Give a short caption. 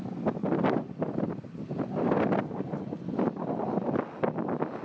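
Strong gusty wind buffeting the microphone in uneven rushes.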